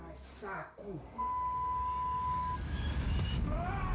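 A pitched cry that falls steeply in pitch, then a steady high beep held for just over a second, then a rising yell starting near the end, a frightened person in a darkened elevator.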